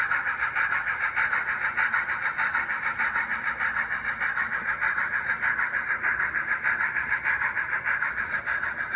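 S scale brass steam locomotive model running along the track, a steady mechanical clatter with a rapid, even pulse of about seven beats a second.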